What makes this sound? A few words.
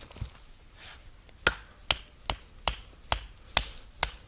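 batoning wood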